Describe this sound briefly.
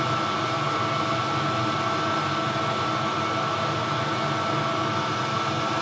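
A steady mechanical hum with a light hiss.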